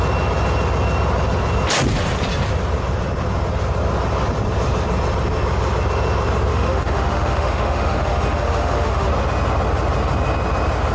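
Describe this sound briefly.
Armoured vehicle's engine running loudly and steadily with a deep rumble.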